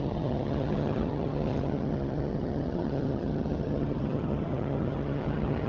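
Ocean surf breaking and washing in around the feet in shallow water, a steady rushing noise, with wind buffeting the microphone.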